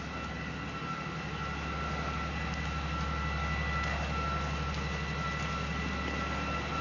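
A fire engine's diesel engine running steadily: a low drone with a thin, steady whine above it.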